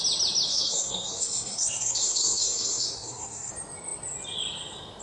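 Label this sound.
bird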